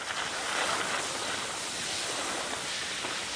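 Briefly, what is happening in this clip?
Skis sliding and scraping over packed snow, a steady hiss that swells in several surges.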